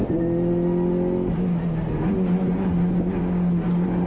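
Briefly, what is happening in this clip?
Renault Clio 4 RS Cup race car's four-cylinder turbo engine, heard from inside the cabin, pulling hard under full throttle, its pitch climbing and dropping at each upshift.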